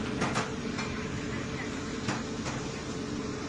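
Commercial restaurant kitchen with the extraction hood and wok stations running steadily. Several sharp clanks of metal utensils against woks and pans come at scattered moments.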